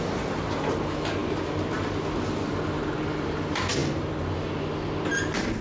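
1974 DEVE hydraulic elevator running: its machinery hums steadily while the car travels, with a sharp click about three and a half seconds in. The hum cuts off near the end as the car stops at the landing.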